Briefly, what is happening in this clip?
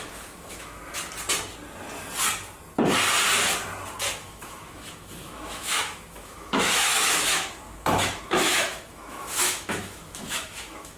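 Drywall knife scraping joint compound across drywall.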